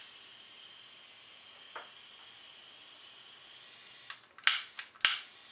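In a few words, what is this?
butane soldering iron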